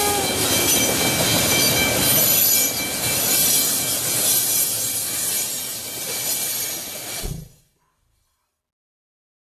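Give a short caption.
Freight train passing a railroad grade crossing.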